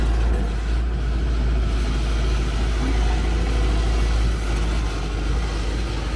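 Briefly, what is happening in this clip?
Kubota SVL90-2 tracked loader's 92 hp diesel engine running steadily while the loader arms are worked.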